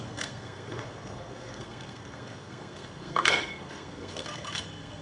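Close-miked chewing of fresh spring rolls, a person's wet mouth noises with a few short smacks, the loudest about three seconds in.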